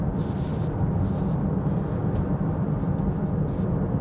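Inside the cabin of a Range Rover Evoque 2.0 TD4 diesel on the move: a steady low drone of engine and road noise.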